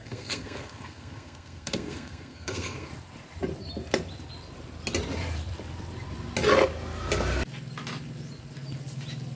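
Metal spatula stirring and scraping chicken feet around a large wok, knocking against the pan at irregular intervals over a steady sizzle as they stir-fry in their sauce. About seven and a half seconds in, a low steady hum starts.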